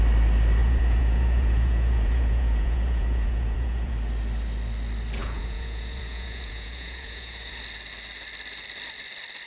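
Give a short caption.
A deep, steady rumble like the drone of city traffic, with a faint hiss and a few faint clicks.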